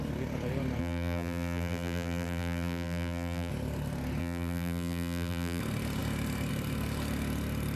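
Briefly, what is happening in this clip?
Small four-stroke gasoline outboard motor running steadily at a constant speed, pushing a kayak across open water, with a haze of wind and water noise over it.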